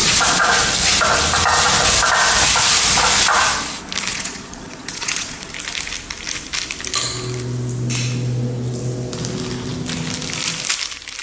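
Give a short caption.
Plastic bag crinkling and rustling as hands squeeze and knead marinated food inside it.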